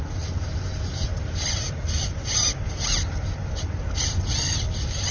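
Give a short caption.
Micro RC rock crawler's small electric motor and gear drivetrain whining in short bursts as the throttle is blipped, tires scrubbing on rock while the rig is stuck hung up in a crevice.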